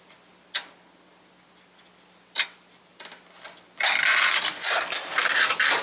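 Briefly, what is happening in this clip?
Black felt-tip permanent marker drawing on an inflated latex balloon: short scratchy strokes throughout.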